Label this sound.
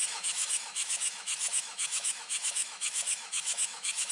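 engine cranking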